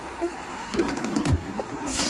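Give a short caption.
Inflated rubber balloon handled by hand: rubbing and squeaking.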